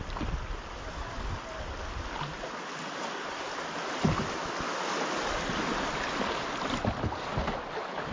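Fast river water rushing and churning around a canoe as it runs a small rapid, growing louder through the middle of the run, with a sudden thump about halfway.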